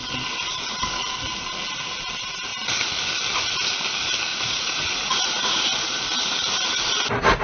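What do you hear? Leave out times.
Kitchen food-prep sounds.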